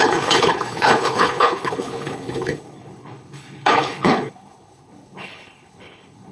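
Dry, stale bread cubes tipped from a metal pan clatter and rattle into a glass baking dish for about three seconds, followed by two sharp knocks about three and a half seconds in.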